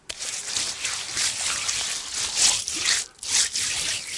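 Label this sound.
soil scraping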